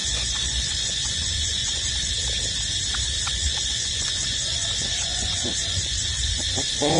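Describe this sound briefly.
A steady, high-pitched chorus of insects.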